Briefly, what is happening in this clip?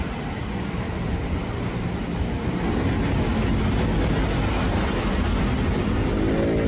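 Train running through the station.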